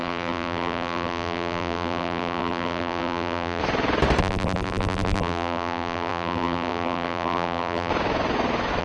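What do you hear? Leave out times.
MV-22 Osprey tiltrotor running on the ground with its rotors turning, a steady loud noise.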